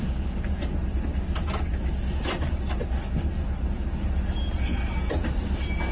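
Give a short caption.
Volvo B11RT coach's six-cylinder diesel engine idling with a steady low rumble, heard from inside the cabin, with a few scattered knocks and clicks.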